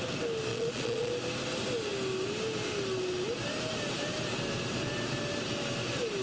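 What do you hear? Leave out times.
A glider's audio variometer tone wanders up and down in pitch, rising as the glider meets lifting air and dropping in sink. Under it is a steady, loud rush of airflow over the cockpit canopy.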